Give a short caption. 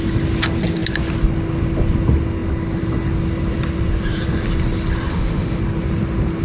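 Electric trolling motor of a Sportsman AutoPilot 120 kayak holding position on spot-lock: a steady hum over a low rumble of water and wind.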